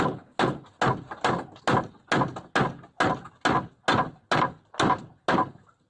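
A run of thirteen sharp, evenly spaced knocks, a little over two a second, stopping about five seconds in.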